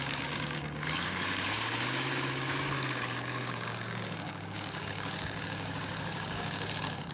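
Formula Offroad buggy's engine revving hard as it pulls away and climbs a dirt hill, its pitch rising about one and a half seconds in and falling back a little later, over a steady engine drone and a loud hiss.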